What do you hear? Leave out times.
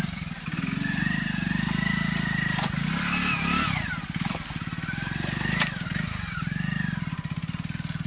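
Hero Splendor Plus motorcycle's small single-cylinder four-stroke engine running at low revs, the throttle rising and falling as it crawls over rocks, with a few sharp knocks.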